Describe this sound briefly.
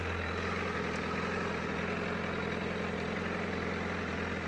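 2010 Honda CBR1000RR's inline-four engine idling steadily.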